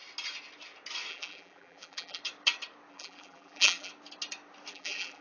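Irregular metallic clicks and clinks from a microwave dish antenna's metal pole-mount clamp as its bolts are loosened and the mount is worked by hand, the loudest clink about three and a half seconds in.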